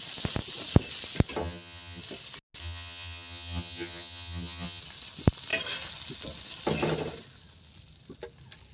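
Masala-coated fish frying in oil on a tawa: a steady sizzle, with sharp clicks and scrapes of a steel spatula turning the pieces on the pan. The sizzle drops away about seven seconds in.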